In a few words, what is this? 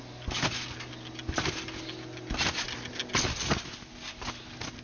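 trampoline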